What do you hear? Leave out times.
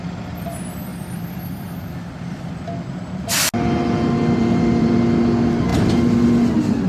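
Rear-loader garbage truck's diesel engine running as the truck pulls up, its pitch rising and falling as it moves.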